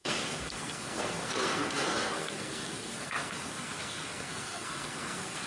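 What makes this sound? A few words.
recording playback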